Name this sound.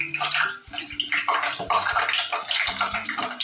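frying oil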